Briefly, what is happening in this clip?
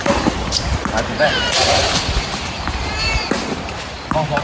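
Tennis balls being hit with rackets and bouncing on a hard court during a rally: sharp pops at irregular intervals, with several louder short bursts of rushing noise.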